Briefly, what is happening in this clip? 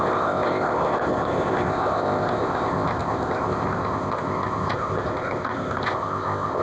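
Open cars of a small-gauge steam train rolling past close by on narrow track: a steady rumble and rattle, with scattered clicks from the wheels on the rails.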